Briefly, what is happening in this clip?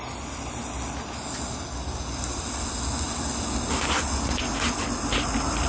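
A TNT Morning Glory sparkler burning with a steady hiss.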